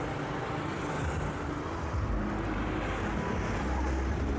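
Steady road traffic noise, with vehicles passing close by and a continuous low rumble.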